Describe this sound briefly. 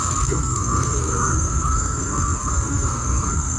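Insects chirring in the open, crickets among them: a steady high-pitched trill with a lower, rapidly pulsing call beneath it, over a faint low rumble.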